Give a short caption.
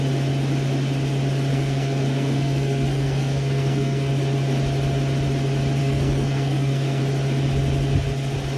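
Steady low mechanical hum of machinery running continuously, like an idling engine or motor.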